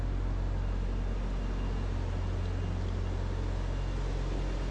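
Steady low machinery drone: a constant deep hum with an even hiss above it, unchanging throughout.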